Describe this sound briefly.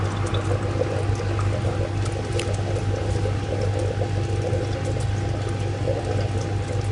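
Aquarium running: a steady low hum under continuous bubbling, trickling water, with a faint steady whine and a few small drip ticks.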